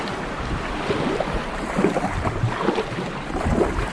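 Water splashing and lapping around a sea kayak as it is paddled, with wind noise on the microphone.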